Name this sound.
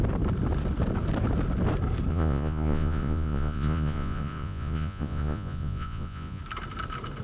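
aircraft engine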